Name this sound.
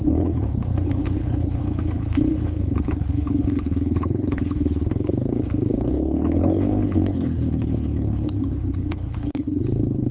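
dirt bike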